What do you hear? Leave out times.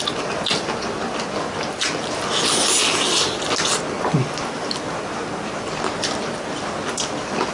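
Close-up eating of crispy fried chicken drumsticks and crispy pata (deep-fried pork knuckle): crunchy bites and wet chewing with many small clicks.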